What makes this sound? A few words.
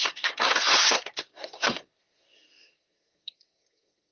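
plastic packaging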